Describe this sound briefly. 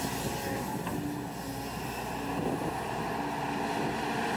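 Volvo EC210D crawler excavator working: its diesel engine runs steadily under load with a hum that comes and goes as the hydraulics work the boom and swing, and a few short knocks from the machine.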